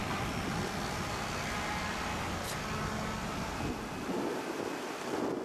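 A heavy fire engine's diesel engine rumbles as it pulls away through city traffic, over street traffic noise. The deep rumble drops off about three-quarters of the way through.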